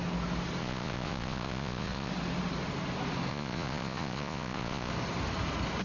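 Coach bus engine running steadily: a constant low drone with a steady hum under it.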